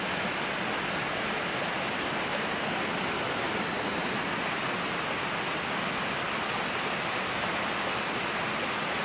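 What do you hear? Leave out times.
Small mountain waterfall cascading over rocks: a steady rush of falling, splashing water.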